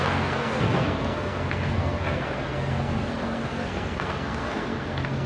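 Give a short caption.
Ice hockey rink ambience: faint scattered voices over a steady low hum.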